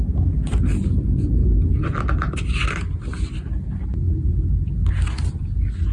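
Pages of a small paperback photobook being turned by hand: a few short paper rustles and flaps, the loudest about two and a half seconds in.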